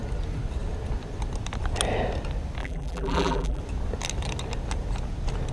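Scattered light metallic clicks and taps of climbing gear, carabiners and quickdraws on the harness, with two soft breaths from the climber about one and a half and three seconds in.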